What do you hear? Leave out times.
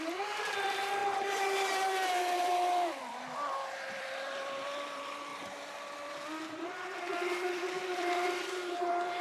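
3D-printed RC boat's electric motor whining at speed.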